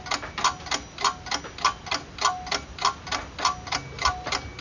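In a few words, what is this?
clock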